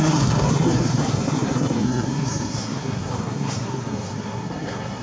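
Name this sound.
vehicle engine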